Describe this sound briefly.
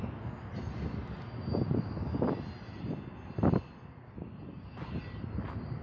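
Intermodal freight train rolling past, a continuous rumble of steel wheels on rail, broken by irregular loud surges of noise.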